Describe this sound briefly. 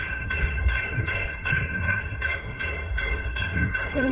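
Railroad crossing bell ringing steadily.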